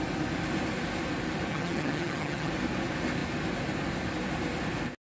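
Steady, low rumbling background noise of a room, with no clear tone or rhythm, that cuts off suddenly about five seconds in.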